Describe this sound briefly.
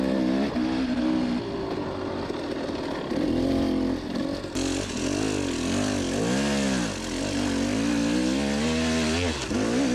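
Enduro dirt bike engine under constant throttle changes, heard from on the bike, revving up and falling back again and again as it climbs and picks its way along a rough trail.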